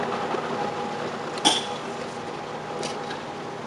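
French press plunger being pushed slowly down through lavender-infused oil. It is mostly quiet, with one soft click about one and a half seconds in.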